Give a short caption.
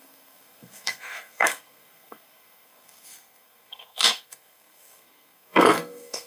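Metal tweezers clicking and tapping on a desktop while picking up tiny surface-mount resistors.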